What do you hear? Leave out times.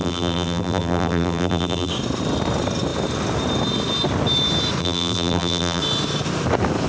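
Motorcycle riding at highway speed: steady wind rushing over the microphone over the engine and road noise.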